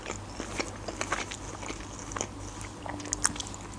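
Soft, close-miked mouth sounds of chewing food: scattered small wet clicks and smacks between pauses in talk.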